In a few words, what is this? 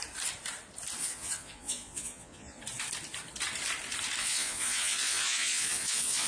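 plastic wrapping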